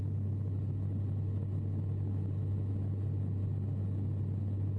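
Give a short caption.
Inside the cabin of an ATR 72-600 in its climb: the Pratt & Whitney PW127M turboprop and its six-bladed propeller give a loud, steady, deep drone.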